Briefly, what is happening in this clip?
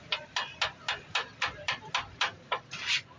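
Metal spatula chopping chicken on a flat-top griddle.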